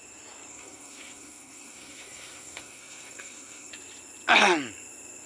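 Steady night chorus of crickets and other insects, a few high unbroken trilling tones. Just past the middle, one loud, short cry falling steeply in pitch cuts across it.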